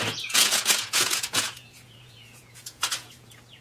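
A foil-covered aluminium foil pan is set onto the metal rack inside a Pit Barrel Cooker: foil crinkles and metal clatters for about two seconds. Then it goes quieter, with a faint low hum and a single click about three seconds in.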